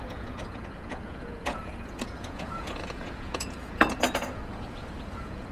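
Metal spoon and glassware clinking: scattered light clicks as a spoon works in a glass smoothie jar, with a cluster of sharper clinks about three and a half seconds in as glass is handled and set down.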